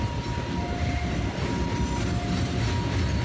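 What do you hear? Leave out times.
Freight train wagons rolling past with a steady rumble of wheels on the rails. Over it, a level-crossing warning alarm repeats a two-note high-low tone, alternating steadily.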